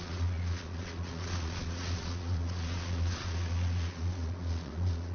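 Thin plastic bag crinkling and rustling as it is worked off a roll of chicken mortadella, easing off near the end, over a steady low hum.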